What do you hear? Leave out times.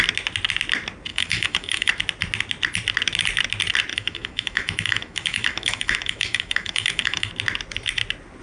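Mechanical keyboard being typed on quickly and steadily, in bursts with a few short pauses. The keyboard is a plateless GOK 7V with lubed, filmed Cherry Hyperglide Black linear switches and GMK Rudy keycaps.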